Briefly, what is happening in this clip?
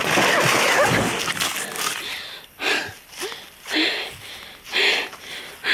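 A person gasping for breath.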